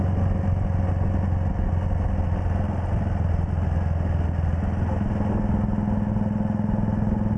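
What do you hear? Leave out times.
1939 Red Panther Model 40 motorcycle's 250 cc single-cylinder engine running under way, heard from on the bike.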